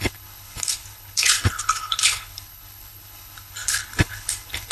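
An eggshell being pulled apart by hand and the egg dropping into a glass jar: a few faint crackles and scrapes, then a sharp click near the end.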